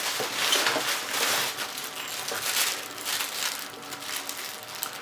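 Clear plastic packaging bags crinkling and rustling in the hands as small bagged accessories are unwrapped and handled, with irregular crackles.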